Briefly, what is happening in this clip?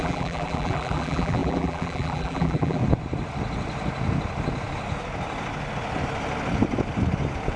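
The Caterpillar 3176 inline-six diesel of a 1993 Peterbilt 357 roll-off truck running, its note shifting with load.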